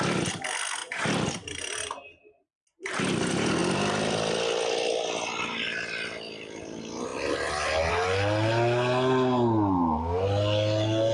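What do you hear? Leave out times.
Mitsubishi TL231 two-stroke brush-cutter engine being pull-started: a few starter pulls.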